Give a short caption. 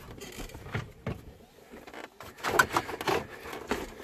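Plastic dashboard trim bezel being handled and worked loose by hand.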